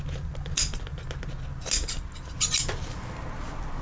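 Upholstery scissors snipping off excess seat covering: several separate sharp snips about a second apart, the loudest right at the end.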